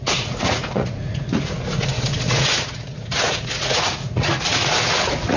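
Paper wrapping inside a sneaker box rustling and crinkling as a pair of shoes is lifted out, with several sharp crackles along the way.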